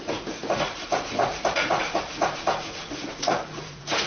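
Cloth rubbing paste wax onto a steel Victor double spring leghold trap in quick back-and-forth strokes, about four a second, with a sharper knock near the end.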